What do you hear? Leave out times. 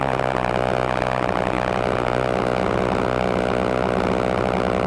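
Model airplane engine running steadily at idle, heard close up through the plane's onboard camera.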